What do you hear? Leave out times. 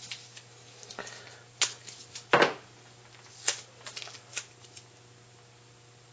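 Painter's tape being pulled off and torn by hand: a few short sharp crackles and clicks.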